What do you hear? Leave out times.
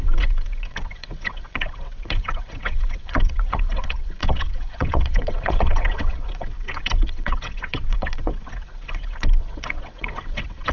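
Double-bladed paddle strokes on a Vibe Yellowfin 100 sit-on-top kayak: irregular splashes and drips as the blades dip alternately on each side, with water slapping the plastic hull, over a steady low rumble.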